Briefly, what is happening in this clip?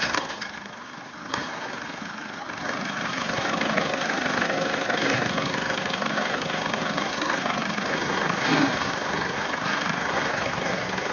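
Mazda 5's 2.0-litre RF four-cylinder common-rail turbodiesel idling steadily.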